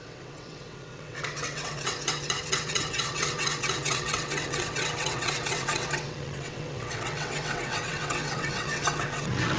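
Wire balloon whisk beating gram flour into lassi in a metal bowl: rapid, even strokes of the wires clicking and scraping against the bowl. It starts about a second in, with a short lull past the middle.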